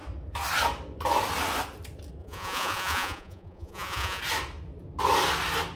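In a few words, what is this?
trowel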